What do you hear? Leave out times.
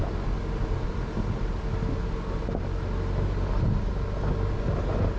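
Jeep Renegade driving slowly over a rocky unpaved forest road. The engine runs with a low hum that grows louder in stretches, and the tyres crunch over loose stones with frequent small knocks.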